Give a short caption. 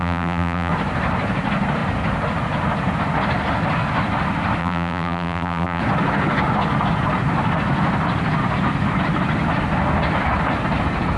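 Bulleid Light Pacific steam locomotive 34072 '257 Squadron' working a passenger train past at steady, unbroken volume: a continuous exhaust beat mixed with the rumble of the coaches on the rails.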